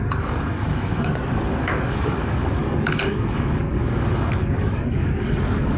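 Steady rumble of street traffic, with a few light clinks of a metal spoon against the ceramic soup bowl.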